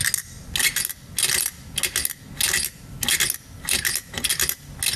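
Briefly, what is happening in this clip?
Vintage chrome-plated metal perpetual flip calendar being worked by hand.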